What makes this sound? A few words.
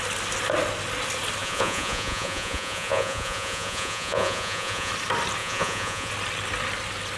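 stir-fry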